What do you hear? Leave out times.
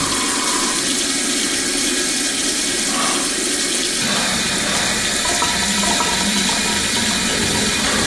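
Tap water running steadily into a washbasin. The sound shifts abruptly a few times.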